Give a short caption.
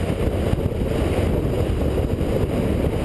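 Motorcycle riding at road speed, heard from a camera mounted on the bike: wind rushing over the microphone over the engine's drone.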